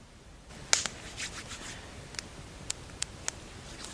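Small campfire crackling, with sharp irregular snaps and pops starting about half a second in.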